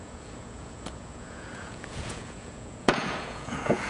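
A Cold Steel Torpedo, a two-pound steel throwing spike, strikes a wooden target once: a single sharp knock about three seconds in, followed by a brief clatter.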